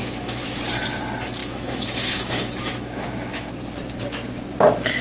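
Beef stock poured from a plastic cup into a stainless steel pot of ground beef, with faint splashing and dripping. There is a single sharp tap near the end.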